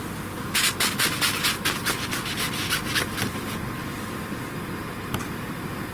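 A quick run of scratchy rustles, about six a second for nearly three seconds, as the cat shifts on the nylon shell of a down jacket, then one lone click.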